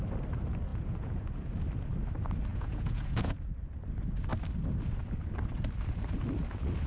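Mountain bike rolling fast down a leaf-covered dirt trail: wind rumbling on the microphone with tyre noise and the bike's rattle over the rough ground. Scattered sharp clacks, the loudest about three seconds in.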